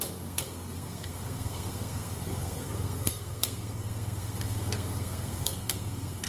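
Short, sharp metal clicks, several in close pairs every two to three seconds, from a long-handled wrench and socket being worked on the cylinder head bolts of a Toyota 1DZ diesel engine, over a steady low hum.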